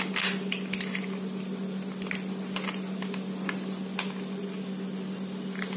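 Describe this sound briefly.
Scattered clicks and taps of hard plastic as a take-apart toy truck is handled and its plastic screws are turned out with a toy screwdriver.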